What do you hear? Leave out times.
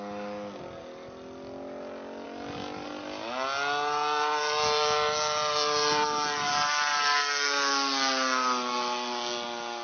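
Single-cylinder two-stroke gasoline engine and propeller of a 55cc radio-controlled Extra 300 model plane in flight, its pitch sliding up and down with throttle and passes.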